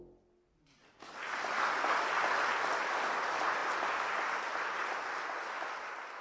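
A brass band's final chord dies away. After about a second of quiet, an audience breaks into steady applause, which begins to fade near the end.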